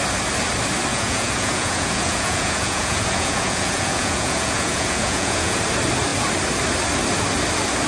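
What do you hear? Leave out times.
Man-made rock waterfall pouring steadily onto the rocks below, a continuous rush of falling water.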